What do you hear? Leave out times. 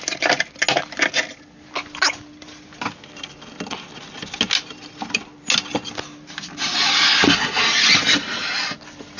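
Scattered knocks and clicks as a Shapeoko CNC machine is handled and pulled forward out of its wooden enclosure.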